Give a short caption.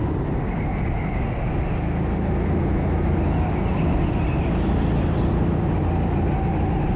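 Sodi SR4 rental kart's 13 hp engine running under hard throttle, heard from on board.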